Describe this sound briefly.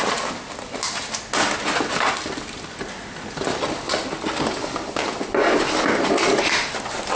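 Cardboard box and its packing being rummaged through by hand.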